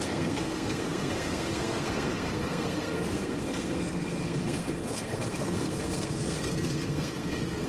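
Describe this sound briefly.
Passenger coaches of a Cuyahoga Valley Scenic Railroad train rolling past at close range, wheels clicking over the rail joints.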